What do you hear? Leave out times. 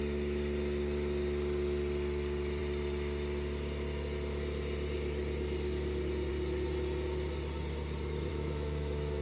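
Excavator's diesel engine running steadily close by.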